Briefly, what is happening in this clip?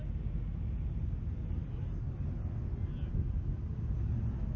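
McLaren twin-turbo V8 idling.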